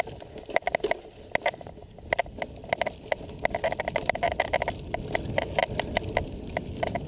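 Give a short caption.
Mountain bike ridden over rough dirt trail: continuous rattling and clattering from the bike as it bounces over rocks and roots, with tyre noise on the dirt.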